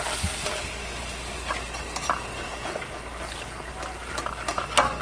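A butter-and-flour roux sizzling in a pot as water is stirred in a little at a time to make gravy. A ladle scrapes and clicks against the pot now and then, sharpest about five seconds in.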